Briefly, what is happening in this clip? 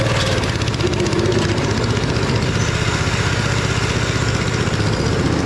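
15 hp Kawasaki V-twin engine running steadily.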